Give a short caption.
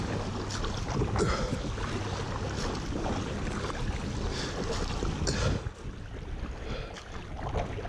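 Kayak paddle dipping and splashing with each stroke at an uneven pace, water washing along the plastic hull, and wind rumbling on the microphone.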